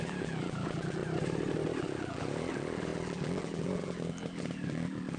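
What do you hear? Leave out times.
Trials motorcycle engine running and being revved as the bike is ridden up a steep, rocky hillside section. The revs rise and fall with the throttle throughout.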